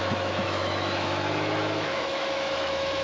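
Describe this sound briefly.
Rock-crawler buggy's engine running at low, steady revs as it crawls up a steep rock ledge.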